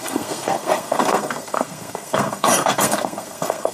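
Light clicks, taps and scratches of a drawing compass and pencil being handled and worked on paper, with the loudest clatter about two and a half seconds in.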